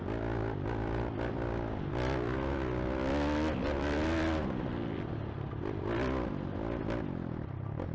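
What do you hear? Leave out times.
Pit bikes running, heard from trackside.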